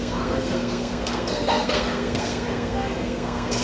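Utensils clinking against a dish a few times while eating, the loudest clink about two seconds in, over a steady low hum.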